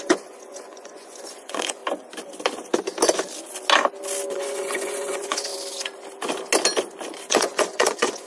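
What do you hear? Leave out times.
Irregular clinks, knocks and scrapes of a metal bath bomb mold and gloved hands against stainless steel mixing bowls as loose bath bomb powder is scooped and broken up.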